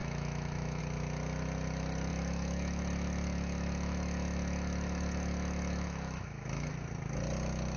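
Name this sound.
water pump engine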